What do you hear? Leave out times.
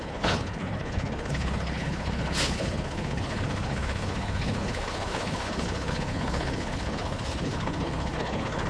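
Semi-truck diesel engine running low and steady.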